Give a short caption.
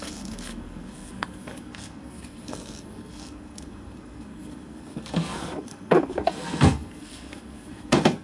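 Handling noises at a leatherworker's lap board: scattered knocks, clatters and short scrapes as a leather welt strip, the board and tools are handled and set down, over a steady low hum.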